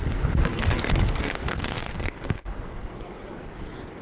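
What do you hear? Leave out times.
Wind rumbling on the microphone outdoors.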